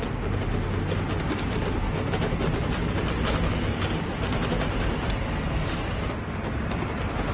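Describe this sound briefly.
Palette knife spreading oil paint on a canvas: faint scraping with scattered small clicks over a low steady hum.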